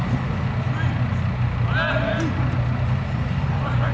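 A soccer ball kicked hard by the goalkeeper: one sharp thud right at the start. Shouts from players follow about two seconds in, over a steady low hum.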